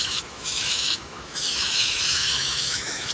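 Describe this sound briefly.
Lawn sprinkler's water jet hissing in four bursts with short breaks, while a dog bites and snaps at the spray.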